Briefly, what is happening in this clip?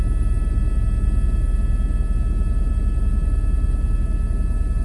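Helicopter in flight: a loud, steady rumble of rotor and engine with a constant high whine above it.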